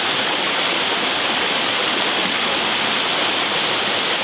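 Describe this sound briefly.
Small waterfall splashing steadily onto rock.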